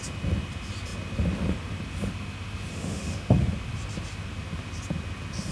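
Marker pen scratching and squeaking on a whiteboard in short strokes as lines and arrows are drawn, faint, with a soft thump about three seconds in.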